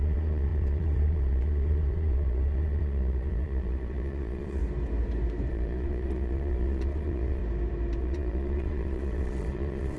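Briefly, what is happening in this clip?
Lada Niva's four-cylinder engine and drivetrain running steadily as the 4x4 drives over snow, a deep rumble with a humming tone that fades in and out several times. A few faint knocks and ticks come through along the way.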